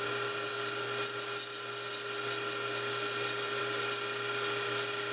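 Small lathe running with a steady hum and whine while a hand tool scrapes the spinning wooden model wheel, a scratchy shaving sound from about half a second in until near the end.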